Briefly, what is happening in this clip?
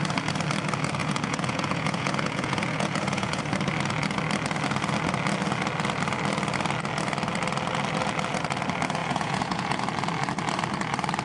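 Junior dragster's single-cylinder engine running steadily, with a loud, even rattle of rapid exhaust pulses and no revving.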